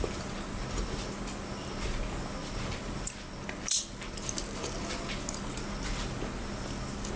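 Close-miked eating sounds: fingers dipping a piece of mughlai paratha in gravy, a sharp bite just before four seconds in, then chewing, over a steady low hum.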